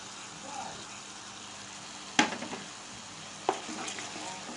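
Onion and ginger-garlic masala sizzling steadily in mustard oil in a pan while a spatula stirs it, with two sharp knocks against the pan, a little over a second apart, in the second half.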